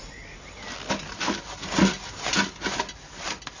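A hand rubbing an old metal watering can: a quick, irregular run of short scraping rubs, starting about a second in.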